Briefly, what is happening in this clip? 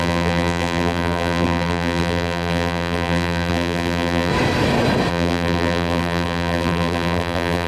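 Empty steel coal hopper cars of a freight train rolling past, their wheels clattering steadily over the rails with a steady tone running under the noise.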